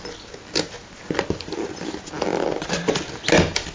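A small box being handled and opened by hand: scattered taps and rustles, with the loudest sharp clatter about three seconds in.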